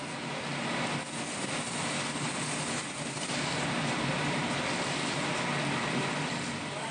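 A steady mechanical drone with an even hiss over it, unbroken and without any clear strikes or rhythm.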